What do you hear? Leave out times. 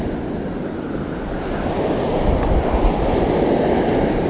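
Surf washing on a beach.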